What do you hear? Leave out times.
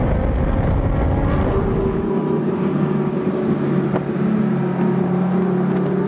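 Nissan GT-R R35's twin-turbo V6 through an Armytrix valvetronic exhaust, accelerating hard through several upshifts, its note climbing and dropping back at each shift. A stretch of rushing wind and road noise follows.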